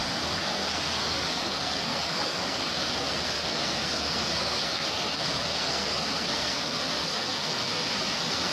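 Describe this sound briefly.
A mountain river rushing steadily over a rocky bed: an even, unbroken rush of water.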